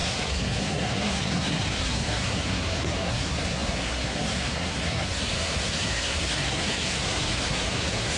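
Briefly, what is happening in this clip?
Traffic on a rain-soaked road: a steady hiss of tyres through surface water, with a low engine rumble beneath.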